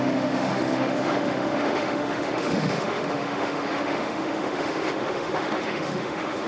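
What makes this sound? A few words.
engine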